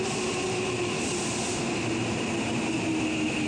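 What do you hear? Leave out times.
Seibu electric commuter train arriving.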